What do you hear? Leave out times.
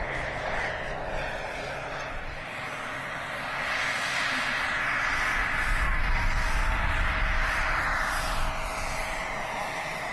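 Turbine-powered Bell 412 scale model helicopter, with a Jakadofsky Pro 5000 shaft turbine, flying: a steady turbine whine with rotor noise.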